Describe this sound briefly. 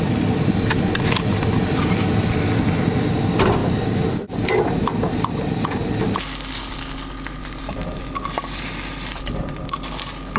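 Camp cooking: food sizzling in a pan, with utensils clinking and scraping against pots and dishes.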